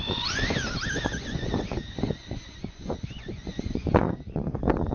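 Traxxas Rustler VXL's brushless electric motor whining, rising steeply in pitch as the truck accelerates away across sand, then wavering with the throttle and fading out after about three seconds as it gets farther off. Low rumbling buffets of wind on the microphone run underneath.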